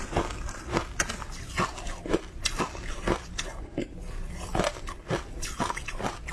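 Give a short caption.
Close-miked crunching and chewing of shaved ice, a dense run of crisp, irregular crunches as mouthful after mouthful is bitten and chewed.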